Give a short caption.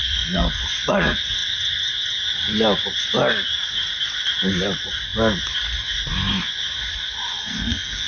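Steady chorus of night crickets.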